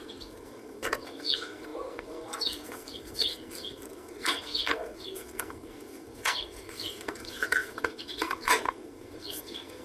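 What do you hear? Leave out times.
Sharp plastic clicks and taps from a Maytag washing-machine timer's plastic housing being handled and pressed together, coming irregularly with faint squeaks of plastic between.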